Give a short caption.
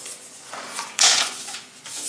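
Folding home treadmill being slid out across the floor and its handlebar raised.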